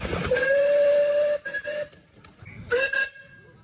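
Miniature steam locomotive whistles: a long steady blast starting about half a second in, short toots, then a higher-pitched whistle near the end.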